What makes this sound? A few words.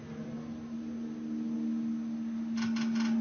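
computer mouse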